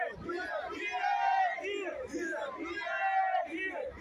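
A man shouting long, drawn-out rallying calls to a crowd, three held cries about a second and a half apart, with crowd noise around them.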